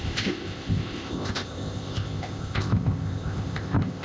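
Construction-site noise: a steady low rumble with scattered sharp metal clicks and knocks from steel formwork and rebar being handled.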